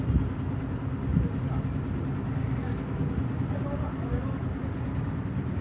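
Steady low rumble of outdoor background noise, with faint voices in the background.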